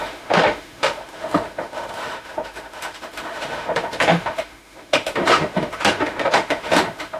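Irregular clicks, taps and rustles of hard plastic being handled: toy starship models and clear plastic packaging. The clicks come close together in the second half.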